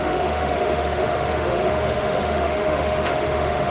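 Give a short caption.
Desktop PC running with its case open: the cooling fans whir steadily.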